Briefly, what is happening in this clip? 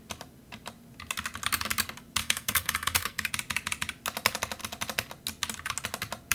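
Fast typing on a Womier WK61 60% mechanical keyboard with its stock linear red switches in a plastic case: a dense run of light, hollow-sounding key clacks that pauses briefly a few times.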